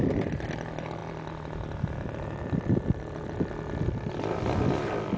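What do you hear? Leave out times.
Wind buffeting the microphone, over the faint steady drone of a Nexstar RC trainer airplane's engine idling as it taxis on the runway.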